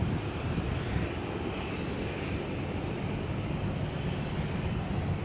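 Jet airliner engines running steadily, a low rumble with a thin steady high tone above it.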